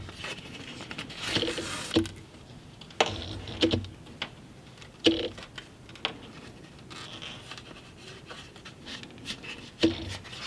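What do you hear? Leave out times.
Hand saddle-stitching of shell cordovan leather: thread pulled through the stitching holes with a soft hiss, among scattered light clicks and rustles of the leather and needles.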